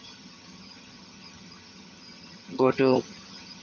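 Steady low electrical hum and faint hiss of a recording setup, with a brief spoken word or two about three seconds in.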